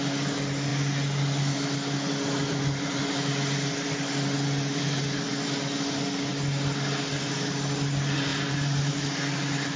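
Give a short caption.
Large show machines running with a loud, steady engine drone at a constant pitch, with a thin high whine over it and a noisy wash of running machinery.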